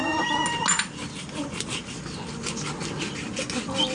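Kitchen knife cutting and scraping through a cleaned traíra fish on a wooden cutting board, with repeated small scratchy clicks as the blade works through the flesh and fine bones. There is one sharp knock of the blade on the board about a second in.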